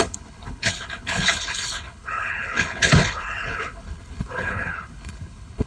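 Crows cawing, a few harsh caws between about one and five seconds in. A sharp knock about three seconds in is the loudest sound.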